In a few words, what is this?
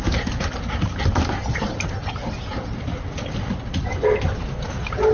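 puppy paws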